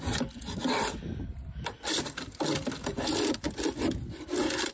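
Hand scraper scraping flaky old paint off the edge of a small boat, in short, uneven strokes; the paint is coming off easily.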